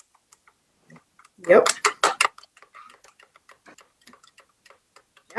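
A spoon clinking against a cup while stirring hot chocolate mix into hot water: a quick run of clinks about one and a half seconds in, then faint scattered ticks.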